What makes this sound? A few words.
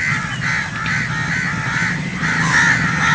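crow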